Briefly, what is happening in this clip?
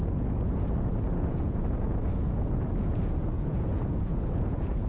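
NITRA 22 race boat's V8 engine running hard at speed, mixed with heavy wind rumble on the microphone.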